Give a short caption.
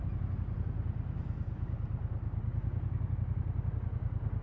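Triumph T120 Bonneville's 1200 cc parallel-twin engine and exhaust heard from the rider's seat while riding.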